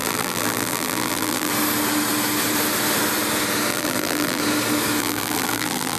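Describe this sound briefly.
International TD15C crawler dozer's diesel engine running.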